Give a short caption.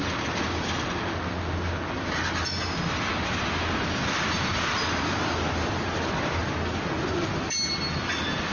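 Railroad tank cars rolling past, with steady steel-wheel rumble and occasional clicks over the rail joints.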